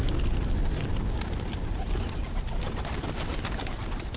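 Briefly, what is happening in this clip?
Young Adana pigeons being tossed up and taking off, with a few wing flaps over a steady low rumble.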